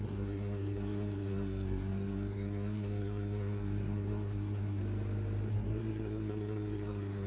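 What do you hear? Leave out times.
Honda CBR1000RR inline-four engine through a LeoVince titanium full exhaust, revved hard in a run of about eight quick throttle blips, each rising sharply and falling back.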